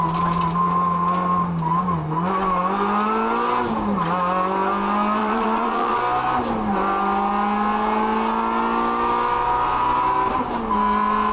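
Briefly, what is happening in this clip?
Peugeot 106 N2 rally car's four-cylinder engine heard from inside the cabin, driven hard through the gears. Its pitch climbs in each gear and drops back at each shift.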